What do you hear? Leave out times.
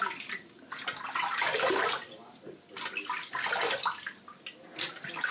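Water running from a tap into a bathroom sink while it is splashed onto the face by hand, in uneven splashes.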